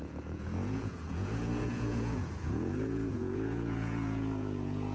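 Can-Am Outlander 800 ATV's V-twin engine revving hard as it drives through a mud hole. Its pitch climbs, dips twice and then holds high.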